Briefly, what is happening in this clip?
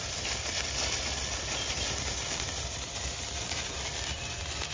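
Sunwing Happy Hour sparkler burning with a steady fizzing hiss full of fine crackles.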